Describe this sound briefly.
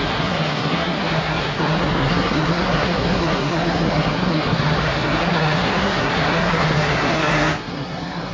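Steady rush of wind and water on the open deck of a moving large car ferry, over a low steady hum from the ship's engines.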